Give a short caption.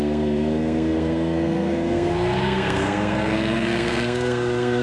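Yamaha YXZ1000R side-by-side's turbocharged three-cylinder engine running under light throttle at low speed, its pitch climbing and easing back as the throttle is rolled on and off.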